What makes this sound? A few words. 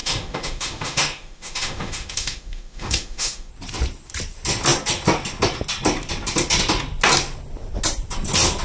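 wire cage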